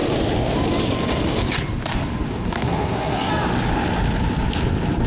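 Skateboard wheels rolling over rough asphalt in a steady low rumble, with two sharp clicks about one and a half seconds in.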